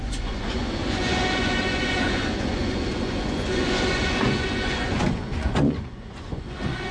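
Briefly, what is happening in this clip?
Dirt late model race car being pulled out of an enclosed trailer on a winch cable: metal rattling and clanking over the diamond-plate deck.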